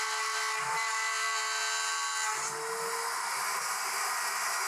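Table-mounted wood router running at full speed, a high steady whine with a strong hum, while a small plywood piece is pushed across the bit to cut a groove. About two and a half seconds in the sound changes, with a lower rumble joining the whine.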